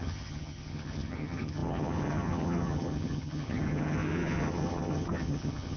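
Wind buffeting the camera microphone with the rumble and rattle of mountain-bike tyres on a dirt trail at speed, swelling and easing, with a short sharp knock about five seconds in.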